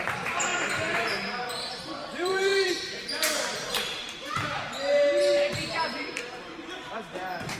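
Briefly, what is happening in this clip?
Echoing gymnasium sounds during a basketball game: a basketball bouncing on the hardwood court, with shouting voices from players and spectators now and then.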